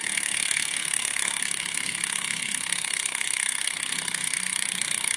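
A steady mechanical whir made of rapid ticking that starts abruptly and cuts off abruptly.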